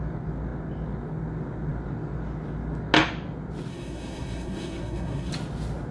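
A single short, sharp swish of paper about halfway through as a paper napkin is snatched up from the table, followed by faint rustling, over a steady low room hum.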